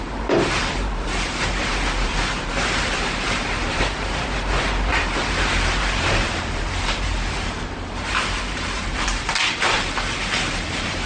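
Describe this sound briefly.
Plastic bubble-wrap packaging rustling and crinkling as pram parts are unwrapped, with a few knocks and thumps from parts being handled.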